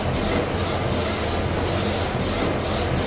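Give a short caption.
A3 direct-to-garment inkjet flatbed printer printing: the print-head carriage shuttles back and forth over the platen with an even, fast pulsing over a steady low hum.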